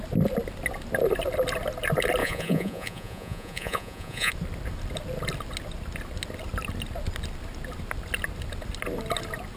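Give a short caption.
Muffled underwater noise from a camera held under water: water moving and gurgling around it, with scattered sharp clicks.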